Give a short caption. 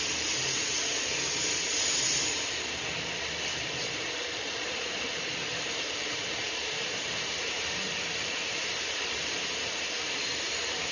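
Wood door and cabinet door sanding machine running: a steady mechanical whirr of its motors and spinning abrasive brush rollers, with a thin high whine throughout.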